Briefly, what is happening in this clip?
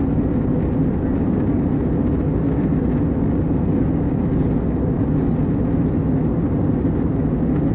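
Steady cabin noise of an Airbus A320-214 in descent, heard inside the cabin: the CFM56 engines and the rush of air over the fuselage make an even, deep noise with a steady hum under it, unchanging throughout.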